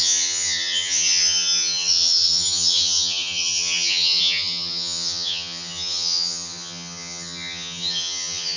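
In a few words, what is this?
birds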